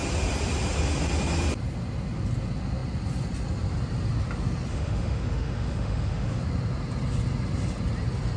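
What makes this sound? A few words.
airliner cabin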